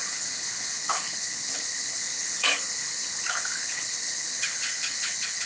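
Steady high chirring of night insects, with a few light clicks and taps: the loudest a sharp click about two and a half seconds in, and a quick run of small ticks near the end.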